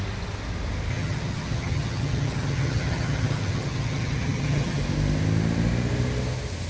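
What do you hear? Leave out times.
Jeepneys' diesel engines rumbling past close by, with tyres on the wet road.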